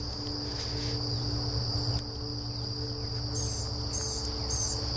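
Insects, likely crickets, trilling in one steady, continuous high tone over a low rumble. Near the end, a bird gives four short, high chirps about half a second apart.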